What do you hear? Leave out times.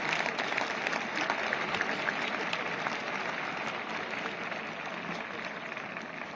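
Large stadium crowd applauding, a dense mass of handclaps that slowly dies down.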